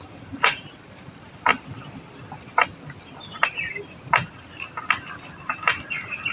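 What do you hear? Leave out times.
Wood fire under a cooking pot crackling.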